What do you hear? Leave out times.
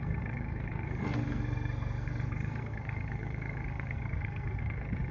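Kubota L3200D compact tractor's three-cylinder diesel engine running steadily while the front-end loader's bucket is raised and lowered.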